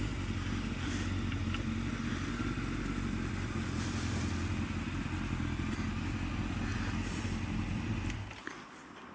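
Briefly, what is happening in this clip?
Honda CB1100SF X-Eleven's inline-four engine running steadily at low speed, picked up by a helmet camera.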